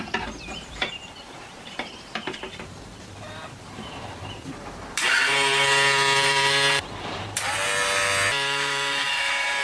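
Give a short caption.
Small plastic clicks and knocks as batteries are fitted into the battery holders of a homemade air conditioner.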